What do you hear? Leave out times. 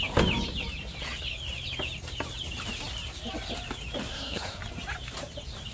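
Backyard chickens clucking.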